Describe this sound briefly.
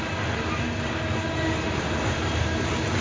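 Loaded open-top coal hopper cars rolling past close by: a steady rumble and clatter of steel wheels on the rails.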